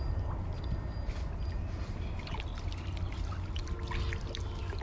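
Shallow pond water trickling and sloshing around a plastic bottle trap as it is handled, with small scattered drips over a low steady rumble.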